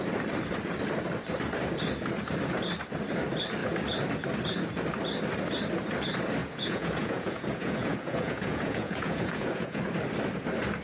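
Keys of a Mofii 666 wireless keyboard with round keycaps clacking irregularly as someone types, over a steady background rumble. A run of about ten short high chirps, roughly two a second, sounds through the middle.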